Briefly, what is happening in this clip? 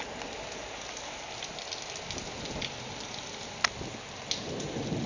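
Heavy thunderstorm rain pouring steadily, with sharp drops ticking now and then on a nearby surface.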